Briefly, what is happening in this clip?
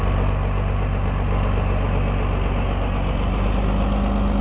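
Large road vehicle's engine idling close by with a steady low hum.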